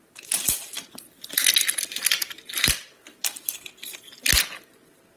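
Wooden toy train trucks being pushed along wooden track and coupled: three sharp clacks, about a second in, near the middle and near the end, as the metal magnetic couplings snap together, with scraping and rattling of wooden wheels and track between them.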